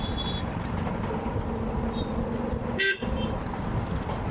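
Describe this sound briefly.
Busy street traffic: vehicle engines running steadily, with horns honking now and then.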